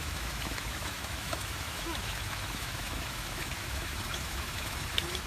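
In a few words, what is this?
rain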